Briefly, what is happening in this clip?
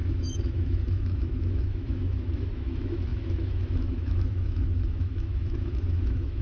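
Steady low rumble of wind and road vibration on a camera riding on a bicycle climbing a mountain road.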